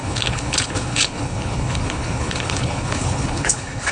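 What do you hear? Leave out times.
Small clicks and ticks of hands fitting a ground wire terminal onto the carburetor of a Kohler Courage twin-cylinder engine, scattered and light.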